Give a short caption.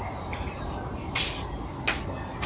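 Insects chirping steadily: a continuous high trill with a rapidly pulsing chirp just below it, over a low background rumble.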